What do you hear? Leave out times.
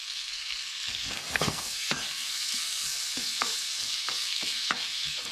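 Diced chorizo, onion and peppers sizzling steadily in oil and butter in a frying pan, while a wooden spatula stirs them and taps against the pan.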